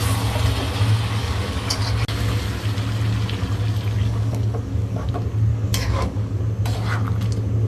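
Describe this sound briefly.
Chicken and green-banana curry cooking in a metal pan: liquid bubbling and being stirred, with several sharp clinks of metal utensils against the pan, over a steady low hum.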